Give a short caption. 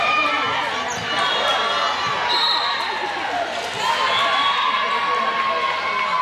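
Indoor volleyball rallies in a gym: the ball struck on serves and hits.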